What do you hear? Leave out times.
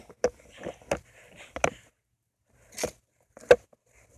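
Kryptonics cruiser skateboard rolling over asphalt through a manual, with a string of irregular knocks and clacks from the board and wheels.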